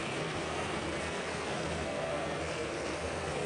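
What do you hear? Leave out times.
Engines of a pack of small oval-track racing cars running together at race speed, a steady mix of engine noise with pitches that shift slightly as the cars pass.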